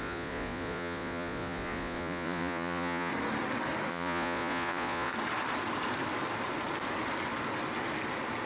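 Steady rain falling on a wet street, swelling a little in the middle, with a few sharp taps of single drops.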